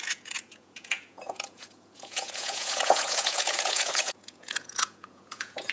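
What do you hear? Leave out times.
Metal balloon whisk beating eggs into creamed butter and sugar in a glass bowl.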